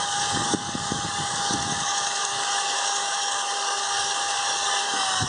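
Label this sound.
electric drill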